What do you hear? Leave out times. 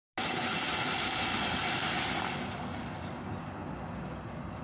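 Chicken broth poured in a stream into a hot stainless steel pot of sautéed cabbage and carrots, splashing and hissing as it lands.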